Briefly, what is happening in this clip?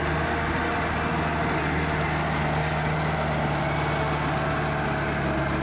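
LKT 81 Turbo forestry skidder's turbocharged diesel engine running steadily as the skidder drives over dirt.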